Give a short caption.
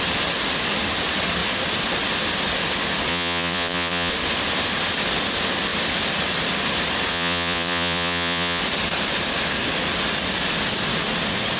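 Heavy rain falling steadily, an even hiss.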